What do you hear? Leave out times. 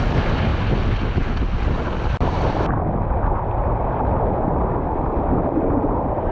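Strong wind buffeting the microphone and waves and spray rushing along the hull of a Hobie Tandem Island sailing kayak under way in rough, choppy sea.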